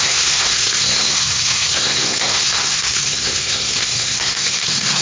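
Food sizzling steadily on a hot flat iron griddle (tawa): a faint, even hiss with many small crackles and pops.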